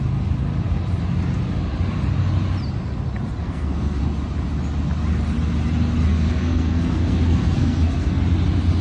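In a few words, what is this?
car engine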